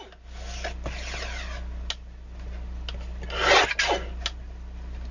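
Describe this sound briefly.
Paper being slid and cut on a paper trimmer.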